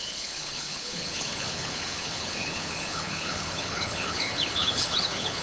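Outdoor ambience: steady background noise with a faint low hum, and a scatter of short, high bird chirps in the middle.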